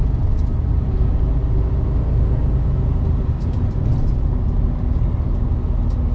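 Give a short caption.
Truck's diesel engine running steadily while driving, heard from inside the cab: a continuous low rumble with a steady engine tone and a few faint clicks.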